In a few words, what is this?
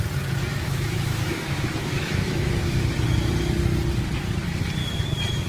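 vehicle engine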